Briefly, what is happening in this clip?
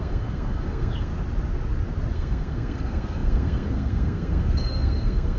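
Steady low outdoor rumble.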